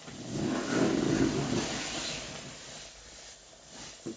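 A rustling, hissing noise close to the microphone, loudest about a second in and fading over a couple of seconds, then a single click about four seconds in.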